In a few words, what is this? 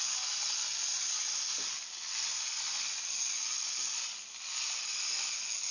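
clockwork toy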